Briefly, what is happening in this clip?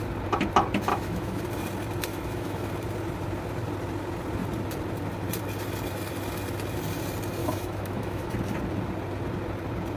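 Eggplant and tomatoes charring directly over a gas stove flame on a wire grill rack: a steady hum, with scattered clicks and crackles from the vegetables being turned on the metal rack.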